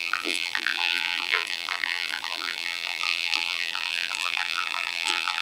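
Split pea vadai patties frying in hot oil: a faint, steady sizzle with many small crackles and pops.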